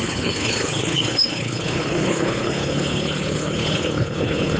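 Motorcycle engine running steadily while riding through traffic, with wind and road noise.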